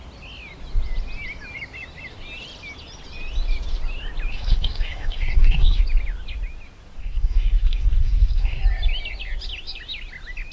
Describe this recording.
Lake Tjeuke is the biggest lake in this province Fryslan. You can hear many birds, a passing airplane and (shortly) my dog Lola.